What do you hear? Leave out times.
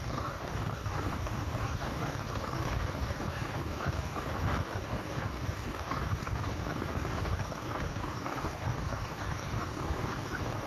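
Wind rushing and buffeting over the microphone of a moving motorcycle, with the Bajaj Pulsar 150's single-cylinder engine running underneath at a steady cruise.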